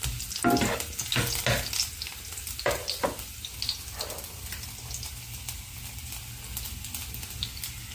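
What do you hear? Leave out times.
Garlic cloves and sliced red onion frying in oil in a nonstick frying pan: sizzling.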